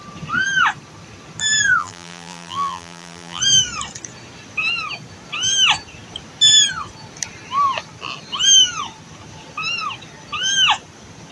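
Kittens mewing over and over, about a dozen short high calls, each rising and falling in pitch, coming a little under a second apart. They are recorded kitten cries played to the cats from a phone.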